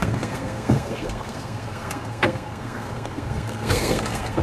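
A boat's engine running steadily at sea, a low hum under wind and water noise, with a few short knocks.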